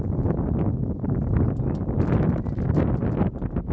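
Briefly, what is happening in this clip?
Racehorses galloping on a dirt track.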